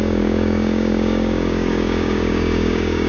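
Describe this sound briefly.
CFMoto CForce 450S ATV's single-cylinder engine running at a fairly steady speed while riding, with small throttle changes now and then.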